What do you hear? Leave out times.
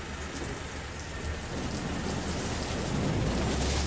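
Automatic gantry car wash running, with rotating brushes and water jets making a steady rushing, hissing spray.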